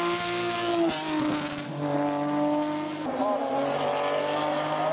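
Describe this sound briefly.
Datsun 280Z race car's straight-six engine running hard under load.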